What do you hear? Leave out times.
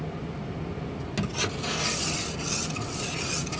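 Ice scraper scraping frost off a van's windshield, heard from inside the cab through the glass.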